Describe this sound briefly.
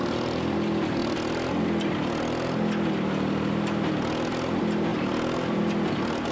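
Ford 8N tractor and the John Deere 24T baler's own mounted engine running steadily together while the baler picks up and bales hay.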